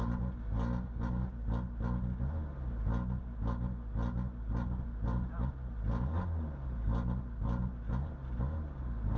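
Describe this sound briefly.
Peugeot 106 rally car's engine heard from inside the cabin: running at low revs with small throttle blips and a rapid clatter while the car waits at the stage start.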